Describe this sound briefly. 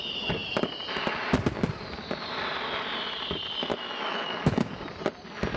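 Aerial fireworks display at full pace: rapid, overlapping bangs of bursting shells with crackle.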